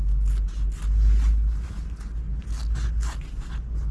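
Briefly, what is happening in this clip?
Scissors cutting through thin lining fabric: runs of short, crisp snips with brief pauses between them.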